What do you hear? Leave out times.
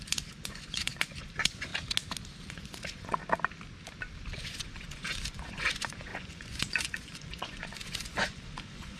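Knife slicing a red onion held in the hand, a series of irregular crisp cuts, with the slices dropping onto a steel plate.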